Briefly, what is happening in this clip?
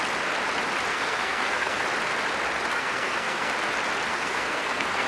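Large audience applauding steadily: a dense, even wash of clapping that neither builds nor fades.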